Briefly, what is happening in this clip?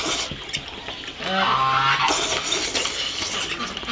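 People slurping hot soup from small bowls.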